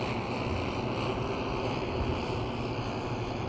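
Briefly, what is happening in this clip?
Twelve 10 cc OS model engines of a 1:10 scale Dornier Do X RC flying boat running together in flight, a steady multi-engine propeller drone.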